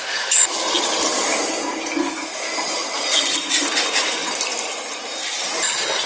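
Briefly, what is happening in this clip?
Hand-work clatter: tools and small items knocked and handled on a boiler's metal top, with a few sharp knocks.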